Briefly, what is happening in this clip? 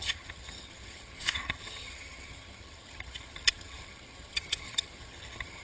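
A knife working a notch into a wooden fire board.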